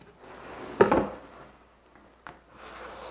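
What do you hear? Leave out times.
Pencil scratching along a pine board as a long line is drawn, with a steel combination square slid along the edge as a gauge.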